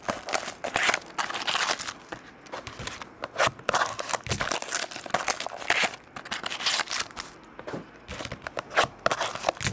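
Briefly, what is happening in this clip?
Clear plastic shrink-wrap crinkling and tearing as it is pulled off a sealed box of baseball cards, in a run of irregular crackles.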